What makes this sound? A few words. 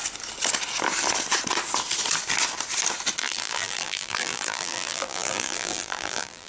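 paper leaflet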